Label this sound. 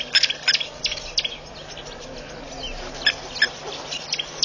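plover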